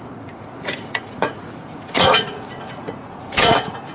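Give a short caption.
Three sharp metal clanks, with a few lighter clicks between them, as a steel-cored metal zip-tie bike lock is yanked hard by hand against a bicycle frame. The lock holds, being a little sturdier than a thin cable lock.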